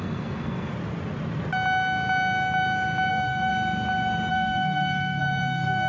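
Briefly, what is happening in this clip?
Car and motorbike traffic running past at a railway level crossing.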